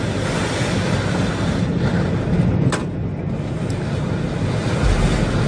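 Gale-force wind buffeting the microphone over the roar of heavy seas around a ship, a steady loud rush. Two sharp knocks cut through it, one just after the start and another about three seconds later.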